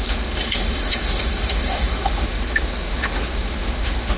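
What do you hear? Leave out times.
A plastic spoon clicking and scraping against a glass food container as the last of a meal is scooped up, in irregular sharp taps, over a steady low hum.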